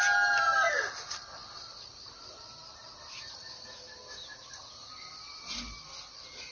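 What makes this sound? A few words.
rooster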